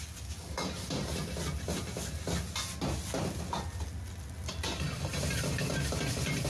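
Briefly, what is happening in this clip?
Fried rice stir-fried in a hot carbon-steel wok: egg and rice sizzle in the oil while a metal ladle scrapes and knocks against the wok again and again. A steady low rumble from the gas wok burner runs underneath.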